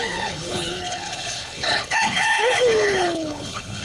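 Animal calls: a series of pitched cries that rise and fall, loudest about two seconds in and ending in one long falling cry.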